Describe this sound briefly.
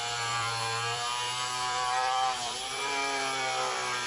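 Angle grinder with a thin cutoff wheel cutting through metal.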